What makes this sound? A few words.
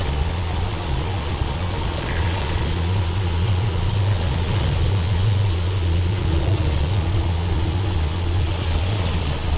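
truck engine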